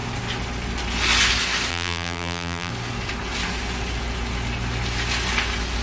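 Swordfish steak frying in a nonstick pan: a steady sizzle over a low hum, growing briefly louder about a second in.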